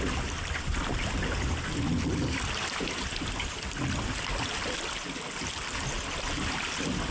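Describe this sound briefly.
Water splashing and lapping around a drift boat as it is rowed downriver.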